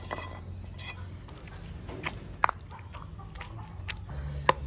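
Stone pestle pounding tomatoes in a stone mortar: irregular knocks, a few of them sharp, starting about two seconds in as the tomatoes are crushed into the paste.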